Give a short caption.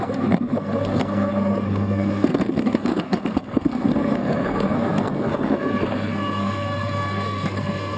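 Motor-driven apple scratter running steadily with a low hum, its cutter grinding apples into pulp with a rough, crunching noise and occasional sharp knocks.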